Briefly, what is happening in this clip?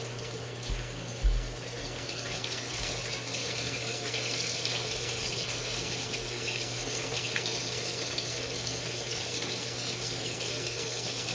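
Top-load washer filling with water: a steady rush of water into the tub over a low, even hum.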